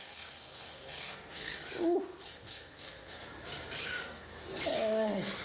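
Belt-driven RC drift car whirring as it slides across a wooden floor, its tyres scrubbing on the boards in a run of short surges as the throttle is blipped.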